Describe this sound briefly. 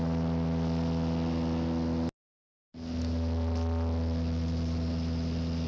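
Cabin sound of a Saab turboprop airliner in flight.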